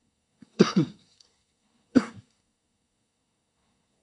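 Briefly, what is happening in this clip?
A man coughing and clearing his throat in three short bursts.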